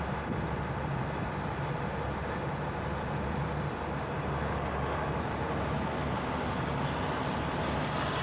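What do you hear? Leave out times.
KLW NZE15B genset switcher locomotive idling steadily with a low diesel hum.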